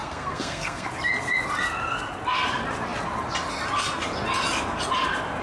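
Shiba Inu puppies, about a month old, giving a series of short high-pitched yips and squeaks as they play.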